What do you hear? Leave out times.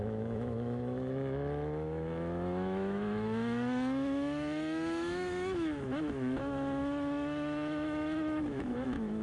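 Kawasaki ZX-10R inline-four engine through an SC-Project exhaust under hard acceleration. The revs dip.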